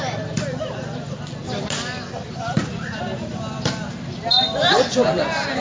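A game ball struck hard three times, about 0.5, 2.5 and 3.5 seconds in, each a sharp knock, over crowd voices and shouts.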